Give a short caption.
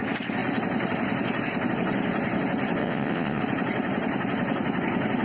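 A half-bag concrete mixer running at a steady speed, its engine giving a fast, even beat as the drum turns.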